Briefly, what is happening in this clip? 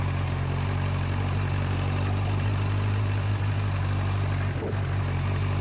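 Vehicle engine running steadily while riding along a dirt track, a constant low drone with road and wind hiss.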